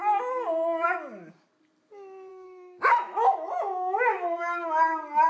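Golden retriever howling: a wavering howl that slides down in pitch at its end, then after a short pause a louder, longer one that rises and falls. In the pause a quieter steady held note is heard.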